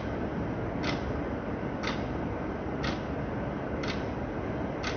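Quartz wall clock ticking, one sharp click per second as the second hand steps, about six ticks in all, over a steady faint hiss.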